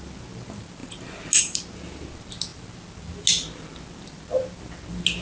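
A needle tool scoring lines into a bar of dry soap, giving a few crisp, sharp clicks spaced out by a second or two. The loudest is a double click about a second in.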